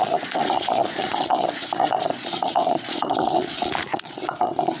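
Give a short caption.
Stone pestle grinding roasted chana dal, coriander seeds and garlic in a heavy stone mortar: continuous rapid crunching and scraping of stone on stone as the dry grains are crushed.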